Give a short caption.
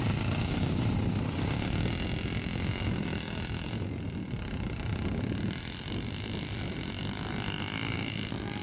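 Many Yamaha Ténéré adventure-motorcycle engines idling and revving together in a dense drone.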